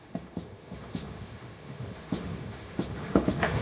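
Marker pen writing on a whiteboard in short, separate strokes.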